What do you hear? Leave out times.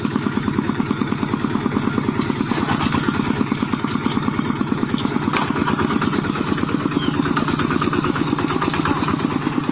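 Two-wheel walking tractor's single-cylinder diesel engine running steadily with an even, rapid chugging beat.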